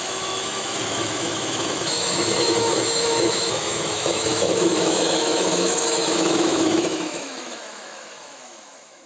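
SilverCrest electric hand mixer running, its beaters whipping egg whites and sugar into stiff meringue in a stainless steel bowl. A steady motor whine, loudest in the middle, that dies away over the last two seconds.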